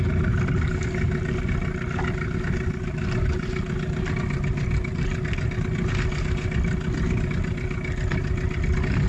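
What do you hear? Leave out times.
Small fishing boat's engine idling steadily.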